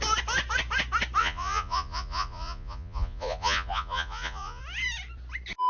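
High-pitched laughter in rapid pulses, rising and falling in pitch, over a steady low hum. About five and a half seconds in, a loud steady 1 kHz test-tone beep comes in with the glitching TV colour-bars effect and cuts off abruptly.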